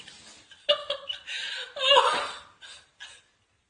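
A person laughing in high-pitched bursts, loudest about two seconds in, with a sharp knock at the start and another about a second in.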